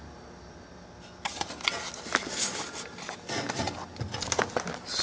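Handling of a paper valve tag: about one and a half seconds in, scattered rustling, crackling and clicks begin, with one sharper click near the end.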